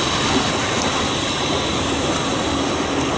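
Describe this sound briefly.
Cruise ship Nippon Maru passing offshore: a steady rumble of water wash and engine, with wind noise on the microphone.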